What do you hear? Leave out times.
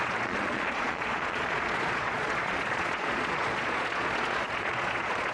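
Large audience applauding steadily.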